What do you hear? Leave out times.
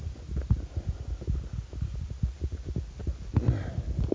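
Handling noise from a phone being carried: irregular low thumps and rumble.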